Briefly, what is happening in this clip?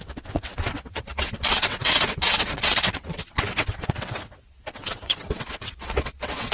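Fast-forwarded work sounds of a Torquemaster garage door spring being wound: quick, chattering scrapes and rustles in irregular bursts.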